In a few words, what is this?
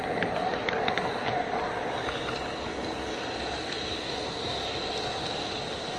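model train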